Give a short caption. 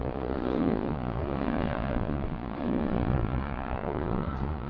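Wind buffeting the microphone on an open flight deck, with indistinct chatter of people nearby.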